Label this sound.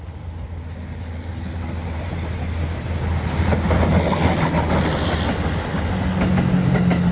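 steam locomotive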